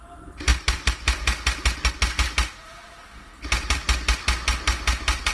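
Airsoft gun firing two bursts of rapid shots, about seven a second, each lasting about two seconds with a short pause between them.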